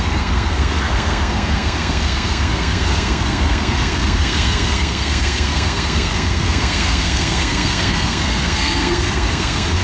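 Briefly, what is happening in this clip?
Freight cars of a mixed manifest train rolling past at a steady pace: a continuous low rumble of steel wheels on rail.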